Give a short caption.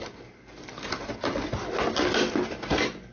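Cardboard toy box and its plastic packaging being opened and handled by hand.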